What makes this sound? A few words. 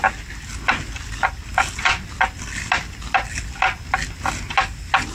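water buffalo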